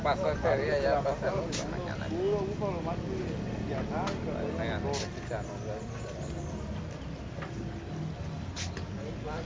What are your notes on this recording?
Un grupo de areneros llena un furgón con arena sacada del río Magdalena, mientras conversan. En el río se ven otras barcas sacando arena del fondo del río.